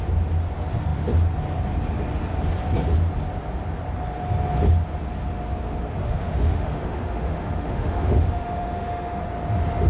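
Interior of a 2021 Nova LFS diesel transit bus under way: the Cummins L9 engine and drivetrain run steadily with road rumble and a thin steady whine. Short low thumps come about every two seconds.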